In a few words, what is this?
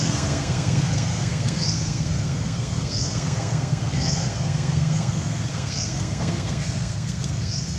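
bird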